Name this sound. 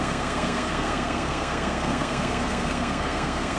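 fire engine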